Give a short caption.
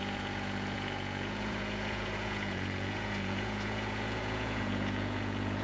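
Engine of a Kranman Bison 8000 six-wheel-drive mini forwarder running steadily as the machine drives, its pitch dipping and shifting briefly a few times.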